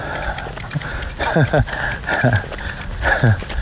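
A dog giving short whining groans that fall in pitch, about four of them in the second half, with light metallic clinking from the leash clip.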